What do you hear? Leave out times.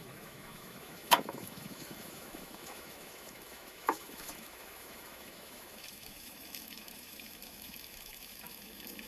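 Knife work on cooked meat: a blade scraping and pulling through meat on a metal griddle, with a few sharp knocks of the blade, and short bursts of cutting noise.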